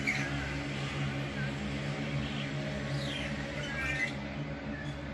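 Long-tailed shrike calling in short high notes, quick falling whistles and a brief run of chatter. Under it runs a steady low engine-like hum.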